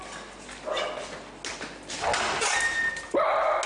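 A dog whining and yipping a few short times, with one high whine held briefly near the end.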